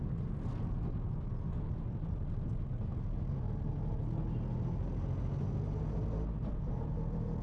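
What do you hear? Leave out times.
Auto-rickshaw engine running steadily as it drives along, heard from inside the open cab.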